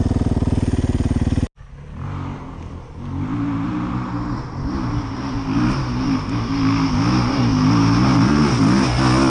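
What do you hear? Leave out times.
Yamaha enduro dirt bike engine ridden hard on a rough trail, its revs rising and falling constantly with the throttle.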